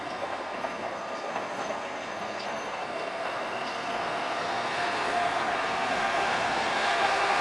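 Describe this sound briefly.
Electric commuter train running past on the line.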